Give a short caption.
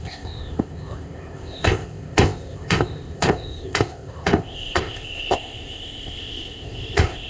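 Wood chisel being struck over and over, each blow a sharp knock as the blade is driven into the wood to pare away waste along a marked curve.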